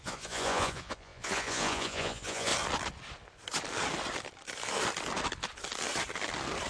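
Crampons on mountaineering boots crunching into firm snow, step after step in an uneven rhythm, each step a short burst of crunching.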